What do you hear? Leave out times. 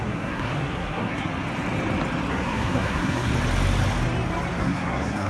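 Subaru Impreza wagon driving slowly past.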